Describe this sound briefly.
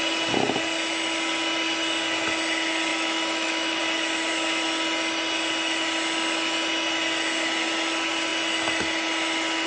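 Electric mixer with whisk beaters whipping chilled cream at high speed.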